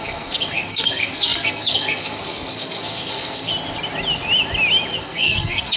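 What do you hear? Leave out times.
Several birds singing, with repeated short chirps and quick trills, over a low uneven rumble.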